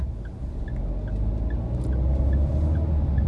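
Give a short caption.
A car's engine idles at a standstill as a steady low hum heard from inside the cabin.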